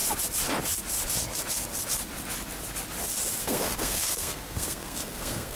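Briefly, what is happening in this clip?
Fingertips rubbing and massaging an oiled scalp through tight cornrow braids, heard as a close, scratchy crackle of hair.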